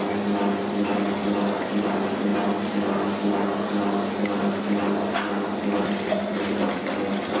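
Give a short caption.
Water from a hose pouring steadily into a steel pot of frozen fish pieces, splashing and churning as the pot fills, with a steady hum underneath.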